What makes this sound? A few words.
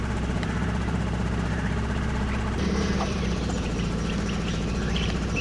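boat engine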